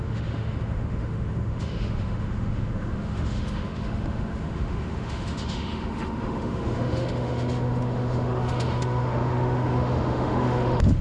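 Boat motor running with a steady hum that grows slightly stronger over the last few seconds and cuts off near the end.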